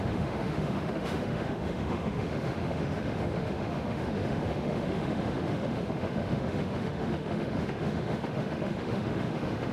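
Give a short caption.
Freight train wagons rolling past at speed: the steady, even noise of many steel wheels running on the rails.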